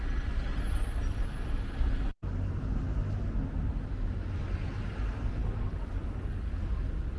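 Steady low rumble of city traffic noise, breaking off for a moment just under two and a half seconds in.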